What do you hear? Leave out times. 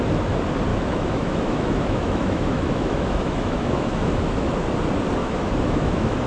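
Creek rapids rushing in a steady, unbroken wash of water.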